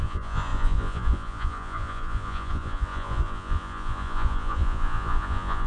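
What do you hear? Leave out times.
Rolling and rattling noise of a mountain bike being ridden on a dirt trail, a continuous fluctuating low rumble with a steady higher hiss over it.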